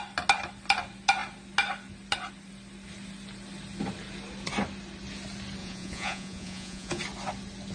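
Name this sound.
stir-frying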